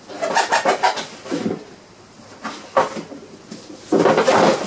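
Paperback books being worked out of a tight-fitting cardboard box set: rubbing and scraping of book covers against the cardboard, with a few knocks, and a louder scraping rustle about four seconds in.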